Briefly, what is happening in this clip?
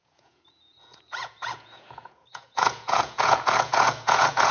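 Cordless impact driver driving screws into wood, with rapid pulsing hammering over the motor's hum.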